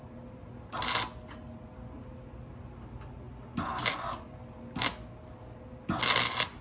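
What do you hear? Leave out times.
Flux-core wire welder laying short stitch welds to fill a small hole in sheet steel with a copper backer behind it.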